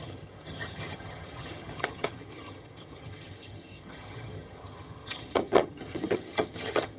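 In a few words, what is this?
picnic table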